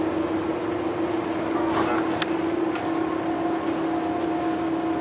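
Interior noise of a moving double-decker bus: a steady engine drone with an even hum, a few light rattles, and a sharp knock near the end.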